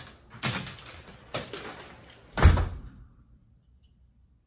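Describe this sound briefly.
Scattered clicks, knocks and thuds of a person moving about a room and through a door.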